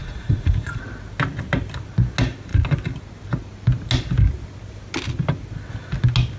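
Side cutters snipping the excess leads of freshly soldered capacitors on a power supply board: a series of irregular sharp clicks, with three louder snaps spread through.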